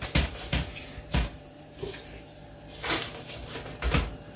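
Raw beef short ribs being set down one by one into a large aluminium stockpot: about six soft thuds and knocks, irregularly spaced.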